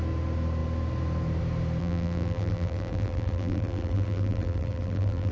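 Piper Turbo Arrow's turbocharged six-cylinder engine and propeller running steadily at climb power just after takeoff, a constant drone heard from inside the cockpit.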